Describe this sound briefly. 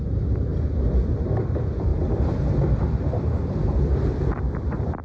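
Fukuoka City Subway 2000 series train pulling into the platform and running past close by, a loud, steady rumble of wheels on rail with wind noise on the microphone.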